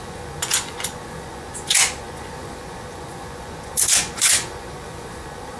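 Mechanical clicks of an M1911-style pistol being loaded and worked: a couple of light clicks, a sharp click about two seconds in as the magazine goes home, then a quick run of clicks around four and a half seconds as the slide is racked.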